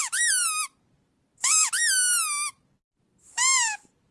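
Rubber squeaky toy squeaking, played for the dogs to hear: short high squeaks that rise and fall in pitch, mostly in quick pairs about every second and a half, with a longer squeak starting near the end.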